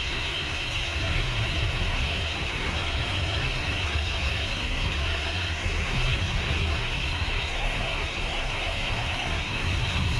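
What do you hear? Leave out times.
Sport motorcycle engine under way.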